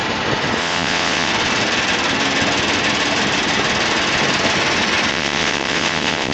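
Steady engine rumble and vibration of a tour ship under way, heard from its open deck.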